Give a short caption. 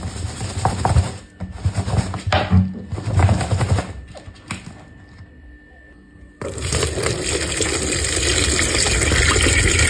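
A large plastic water bottle holding sugar and lemon pulp is handled and shaken: the plastic crackles, with irregular thumps and knocks.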